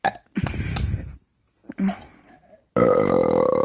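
A person burping: a short burp, a rougher one lasting under a second, then a long drawn-out burp of about a second near the end.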